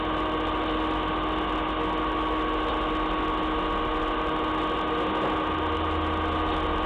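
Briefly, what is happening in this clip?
Heavy diesel engine of a concrete mixer truck running steadily at raised revs.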